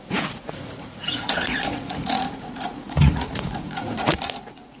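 Scattered clicks, taps and knocks of small objects being handled, with a dull thump about three seconds in and a sharp click a little after four seconds.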